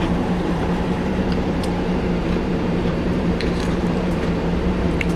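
A steady low hum throughout, with a few faint crackles and squishes as fingers tear apart a piece of spicy fried chicken with a thick, crunchy breading.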